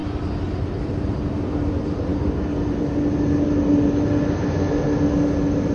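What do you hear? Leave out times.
Boeing 737-900's twin CFM56-7B turbofan engines at takeoff thrust during the runway roll.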